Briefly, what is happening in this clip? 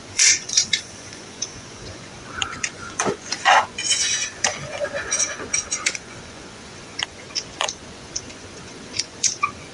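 Scattered light clicks and taps of small plastic parts as a toy wheeled chassis is handled.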